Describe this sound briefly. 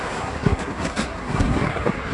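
Wind buffeting the microphone.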